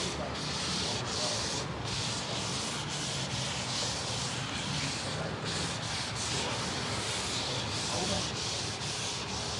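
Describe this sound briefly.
A cloth rubbing over a ridged American white oak cutting board in repeated back-and-forth strokes as oil is wiped into the wood, making a soft hiss with each stroke.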